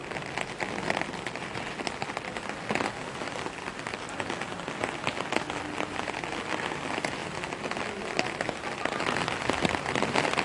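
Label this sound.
rain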